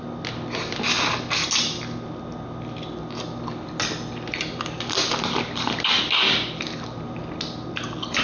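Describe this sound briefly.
Boiled crawfish being peeled by hand and eaten: shells cracking and snapping in scattered crackles, with chewing.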